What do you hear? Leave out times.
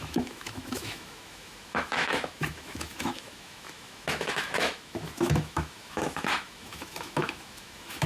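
Eyeshadow palettes clacking and knocking against each other as they are lifted out of a drawer and set down, in irregular clusters of sharp clacks with short pauses between.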